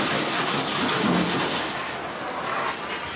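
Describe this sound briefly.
Metalwork on a rusted steel car door, a gas torch throwing sparks against the panel.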